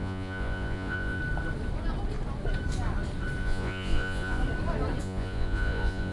Taipei Main Station, Taipei city, Taiwan - At the station
At the station, Three different transportation systems
Zhongzheng District, 台北車站(東三)(下客), 23 March, 08:41